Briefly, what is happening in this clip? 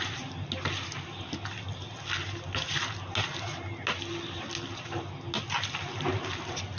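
Metal spoon stirring a wet, chunky spice paste with basil leaves and fish pieces in a bowl: soft wet squelching and scraping, broken now and then by sharp clicks of the spoon against the bowl.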